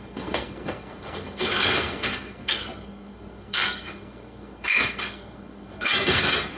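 Dishes and utensils clinking and knocking in a kitchen sink while a measuring cup is dug out. There are a handful of separate clinks, the loudest about five seconds in.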